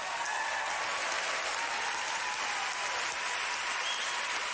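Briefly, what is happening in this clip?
Audience applauding steadily.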